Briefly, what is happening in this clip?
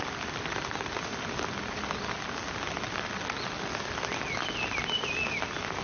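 Steady light rain pattering, with many small drop ticks.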